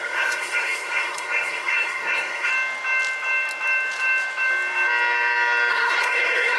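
Nippon Sharyo diesel multiple unit sounding its horn in one long blast that starts about four and a half seconds in. Under it, a warning bell rings about two or three strokes a second.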